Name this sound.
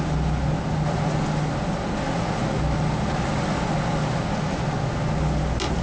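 room hum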